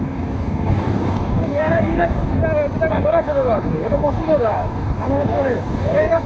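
A motorcycle running under way with a steady low engine and road rumble, and men's voices talking loudly over it for most of the time.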